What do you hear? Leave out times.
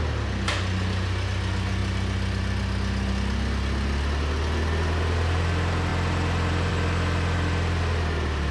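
Old Hyster 30 forklift's engine running while the truck is driven about.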